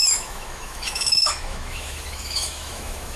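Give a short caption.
Spider monkeys calling.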